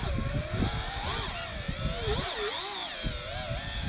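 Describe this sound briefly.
FPV racing quadcopter's brushless motors whining, the pitch rising and falling continually with the throttle during freestyle flying, over a low rumble.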